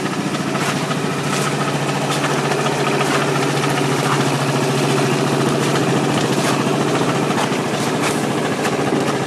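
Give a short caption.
Piaggio Carnaby 125 scooter's single-cylinder four-stroke engine idling steadily.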